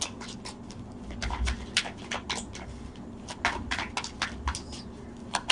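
A deck of tarot cards being shuffled by hand: a quick, irregular run of soft card slaps and clicks.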